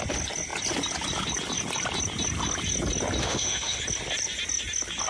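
Steady chirring of crickets or similar night insects, with rustling and small knocks close by.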